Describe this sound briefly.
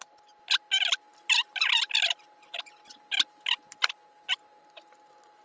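Scratching and clicking of a small plastic push-button switch and its copper wire ends being handled and fitted together.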